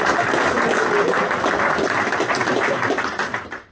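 Snooker audience applauding: a dense patter of many people clapping that cuts off abruptly near the end.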